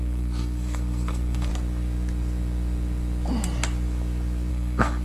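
Low, steady electrical hum under quiet room tone, with a few faint ticks and two brief soft noises about three and four and a half seconds in; it fades out near the end.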